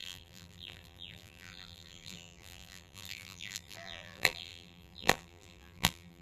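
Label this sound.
bird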